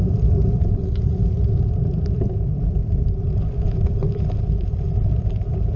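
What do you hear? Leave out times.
Steady low rumble of wind and road vibration on a GoPro riding along on a moving gravel bike, with a steady hum running through it.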